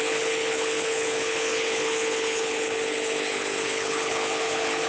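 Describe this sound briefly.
Gravity-feed paint spray gun hissing as it sprays clearcoat onto a car body, over the steady hum of a running motor.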